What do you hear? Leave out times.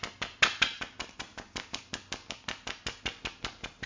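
Round plastic bristle scalp-massage brush worked rapidly over wet hair and scalp, making a fast, steady run of clicks and scratches. It grows louder in a couple of stretches.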